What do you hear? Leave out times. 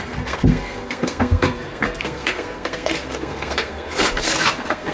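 A sheet of paper rustling and crinkling as it is handled and unfolded.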